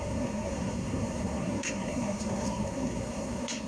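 Two short, sharp clicks about two seconds apart over a steady low rumble.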